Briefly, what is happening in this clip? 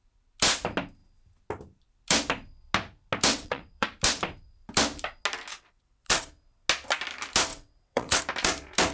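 Marushin Colt Government M1911A1 cap-firing model gun shooting cartridges fitted with loud plugs and prop powder: many sharp cracks in irregular runs, often several close together.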